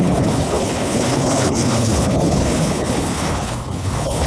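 A 4x4 pickup truck running as it ploughs slowly through deep snow, with the engine's low hum under a steady rushing noise of tyres churning snow.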